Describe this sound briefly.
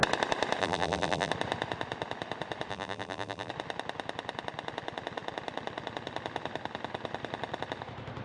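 Gunfire from AH-1Z Viper attack helicopters over a target range.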